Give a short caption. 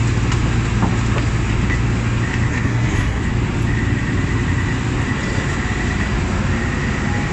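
Taipei Metro C371 train car interior: a steady low rumble as the train comes into a station.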